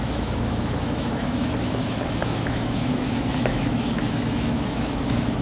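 Whiteboard duster wiping marker writing off a whiteboard, rubbed back and forth in quick, even strokes, about three a second.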